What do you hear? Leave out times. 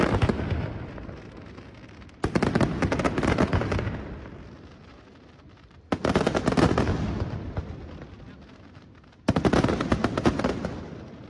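Daytime fireworks.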